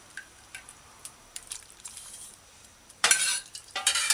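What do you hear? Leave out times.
Metal ladle clinking against a stainless steel saucepan, with liquid splashing and dripping as curry broth is ladled into the pan. The sound comes in several short bursts with quiet gaps between them.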